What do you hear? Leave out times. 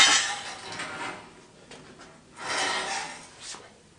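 Metal Garvin Wilderness roof rack scraped and dragged across a concrete floor in a few pulls.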